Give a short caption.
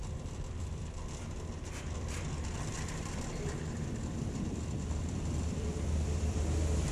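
Super Gauge chairlift running under the rider: a steady low rumble of the chair and haul rope.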